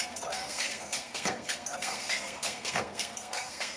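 Punch press with a hinge cutting die stamping metal strip, a heavy clank about every one and a half seconds, with lighter clacks in between from the pneumatic air feeder advancing the strip.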